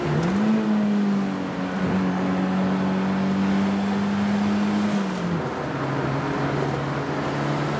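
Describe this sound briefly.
Turbocharged Toyota twin-cam engine driven hard on a race track, heard from inside the car's cabin. Its revs climb and drop several times as it is worked through the gears, over a steady rush of road and wind noise.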